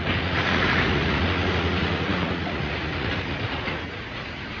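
Loud, steady mechanical clatter with a low hum underneath, loudest about a second in.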